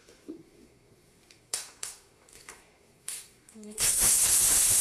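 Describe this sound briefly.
A few knocks as the steel jar and lid of an electric mixer grinder are set in place.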